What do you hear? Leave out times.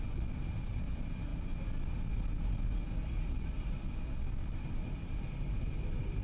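A car driving along, heard from inside the cabin: a steady low rumble of engine and road noise, with a thin steady high whine above it.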